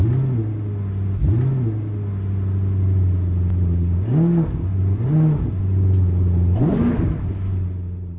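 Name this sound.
car engine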